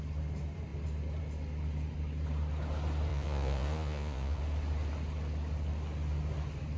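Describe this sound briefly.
Heesen 50 m aluminium motor yacht's diesel engines running at low revs with a steady low hum while manoeuvring stern-to into a berth.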